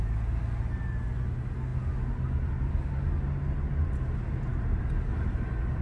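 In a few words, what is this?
vehicle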